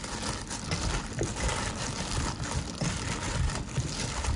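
Disposable plastic glove crinkling and cut chives and cucumber rustling as they are tossed by hand in a stainless steel bowl, coating them with red pepper flakes. There are a few soft thumps throughout.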